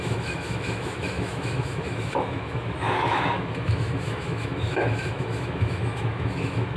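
Wooden rolling pin rolling out a stuffed potato paratha on a stone rolling board: a steady rubbing sound, with two sharp knocks about two and four and a half seconds in.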